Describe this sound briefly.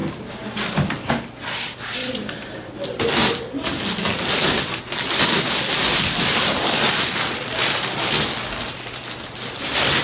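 Plastic packaging wrap crinkling and rustling in irregular bursts as chair parts are unwrapped.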